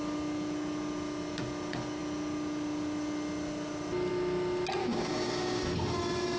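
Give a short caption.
Wysong hydraulic press brake running.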